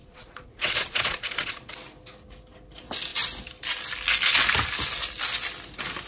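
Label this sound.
paper rustling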